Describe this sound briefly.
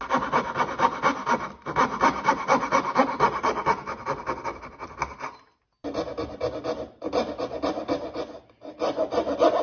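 A coping saw with a thin blade cutting across the grain of a wooden board to clear the waste between box-joint fingers. It goes in quick rasping strokes, several runs of them broken by short pauses.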